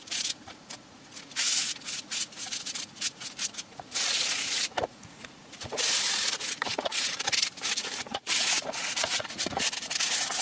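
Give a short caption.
Plywood edges being hand-sanded with a sanding sponge: a scratchy rasping in quick back-and-forth strokes, with short pauses between runs.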